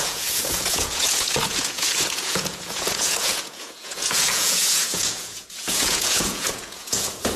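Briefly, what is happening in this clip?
Packing paper, cardboard and foam wrap rustling and crinkling as a boxed diamond core bit is unpacked by hand.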